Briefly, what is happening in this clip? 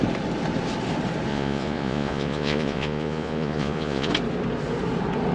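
A bus engine running, heard from inside the bus, with a few scattered light clicks and knocks.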